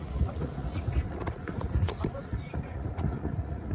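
Scooter rolling over pavement, giving a steady low rolling noise from the wheels and road vibration, with two sharp knocks a fraction of a second apart about two seconds in.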